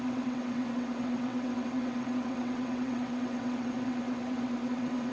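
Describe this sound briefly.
Steady hum of a running PDP-8/M minicomputer's fans and power supply.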